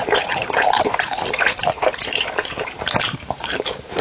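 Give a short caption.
Close-miked chewing of soft fruit cup jelly, a steady stream of small sticky mouth clicks.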